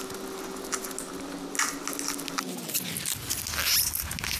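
Red tape mask crinkling and tearing as gloved fingers peel it off an etched steel plate: scattered small crackles and clicks.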